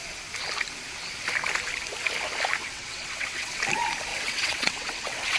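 Shallow stream running over rocks: a steady water hiss with scattered small ticks and splashes.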